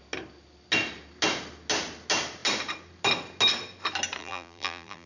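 A mallet with a yellow head striking the end of an electric motor's rotor shaft about a dozen times, roughly two blows a second, with a quick flurry of lighter taps near the end. Each blow is a sharp knock with a short ring, driving the shaft and its ball bearing out of the end bell.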